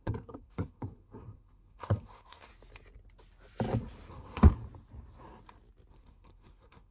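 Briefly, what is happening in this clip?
Book pages turning and the book being handled: paper rustling and a few soft knocks and bumps.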